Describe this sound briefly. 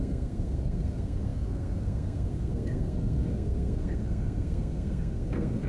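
A steady low rumble.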